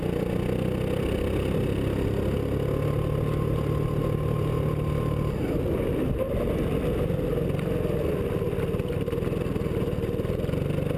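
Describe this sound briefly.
Go-kart engine running while the kart is driven, its pitch rising and falling with the throttle.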